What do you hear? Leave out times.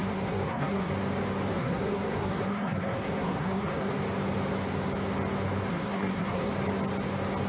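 Paint spray booth's ventilation fans running: a steady rush of air with a constant low hum.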